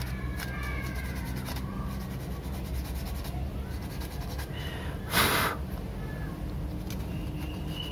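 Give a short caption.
A thin plastic rod being sanded by hand against sandpaper: faint rubbing over a steady low hum.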